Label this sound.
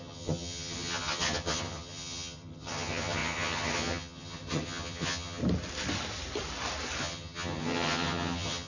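paper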